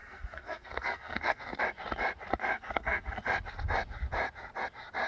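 Landseer Newfoundland dog panting hard and fast, about four to five breaths a second, close to the microphone: a heavy dog worn out from a long walk.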